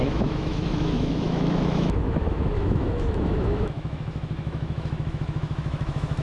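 Motorcycle engine running while riding, with wind noise. From about four seconds in it settles to a steady pulsing idle.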